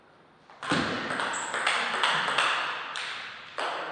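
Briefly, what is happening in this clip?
Table tennis rallies: the plastic ball clicking off the rackets and the table in quick, uneven succession.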